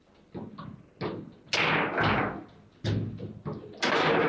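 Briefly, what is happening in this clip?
Table football in play: sharp knocks and clacks as the plastic figures strike the ball and the ball and rods hit the table, coming in quick irregular flurries with short pauses between.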